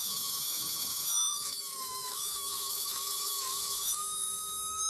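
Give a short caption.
Dremel rotary tool spinning a small steel wire brush, cleaning the decompression-valve seat of an aluminium Polini cylinder head, with a steady high whine.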